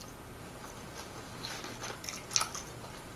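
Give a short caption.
Close-miked eating sounds of a person chewing French fries: scattered wet mouth clicks and smacks.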